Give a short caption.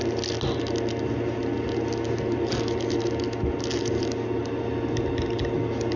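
A few faint, sharp clicks of small metal tools against a wristwatch case and movement.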